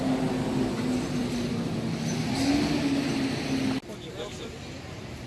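A road vehicle's engine running steadily nearby, its pitch rising briefly about two and a half seconds in, cut off suddenly about three and a half seconds in and followed by quieter street noise.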